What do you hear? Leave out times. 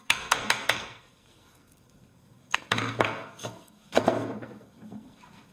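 Metal clicks, clinks and knocks of hand work on a prop shaft universal joint held in a steel bench vise, as a circlip is tried in the bearing cup groove with circlip pliers.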